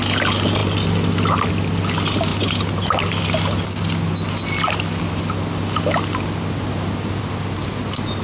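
Baitcasting fishing reel being cranked to retrieve a lure: a low steady whir, part of which stops about six and a half seconds in. A few light clicks and knocks of gear on the kayak are scattered through it.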